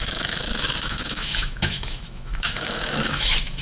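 Handheld adhesive tape runner drawn along the edge of a card panel, its tape-advance gearing giving a fast, even ratcheting click. There are two passes: one of about a second at the start, and a shorter one a little past halfway.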